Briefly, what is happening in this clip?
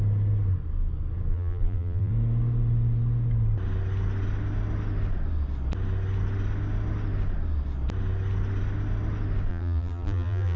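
Chevrolet Silverado 1500's 3.0 L Duramax LM2 inline-six turbodiesel pulling away from a stop under a trailer load, heard from inside the cab, its note repeatedly rising and falling back. The engine has developed a knock at low rpm that the owner says sounds like an injector knock, with a whistle he takes for an exhaust leak.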